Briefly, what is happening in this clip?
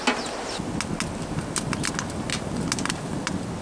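Scattered sharp clicks and snaps.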